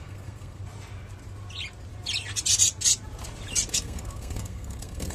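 Budgerigars chirping: a cluster of short, harsh chirps about two to four seconds in, over a steady low hum.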